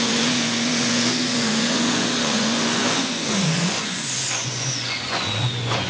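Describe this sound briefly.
Turbocharged pulling tractor engine revving up hard on launch and holding high revs under load.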